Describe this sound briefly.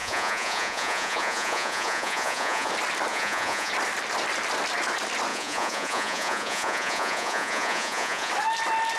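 Theatre audience applauding steadily through a curtain call.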